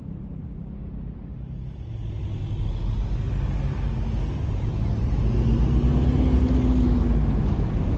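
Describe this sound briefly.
Road traffic on a busy multi-lane city street: cars and city buses driving past close by, a steady rumble of engines and tyres.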